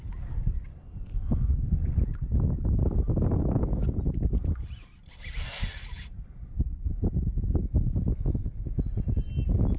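Wind buffeting the microphone over choppy water: a heavy low rumble that swells about half a second in and stays loud. A short hiss comes about five and a half seconds in.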